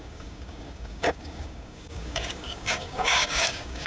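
Small piece of pallet wood being handled and worked off a drill bit by hand: wood rubbing and scraping, with one sharp knock about a second in and a run of louder scrapes in the second half. The drill is not running.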